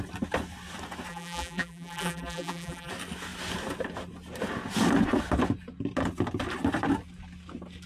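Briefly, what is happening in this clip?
Cardboard box being opened and an air fryer unpacked.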